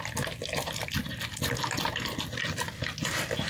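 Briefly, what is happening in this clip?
Dog eating wet mashed food of chicken, beans, brussels sprouts and bone-broth oatmeal from a plastic bowl: steady wet chewing and lapping, with many quick irregular clicks.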